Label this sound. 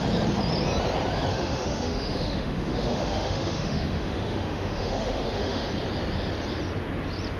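RC car motor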